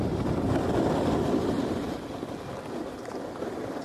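Snowboard sliding over packed groomed snow: a steady scraping rumble that eases slightly about halfway through.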